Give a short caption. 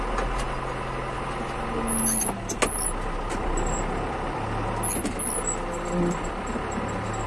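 Farm tractor engine running steadily while driving across a field, heard from the driver's seat, its pitch shifting now and then with a few sharp knocks and rattles.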